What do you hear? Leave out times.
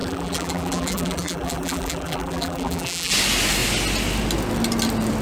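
Metal takoyaki picks clicking and scraping against a cast-iron takoyaki pan as the balls are turned, over a steady sizzle.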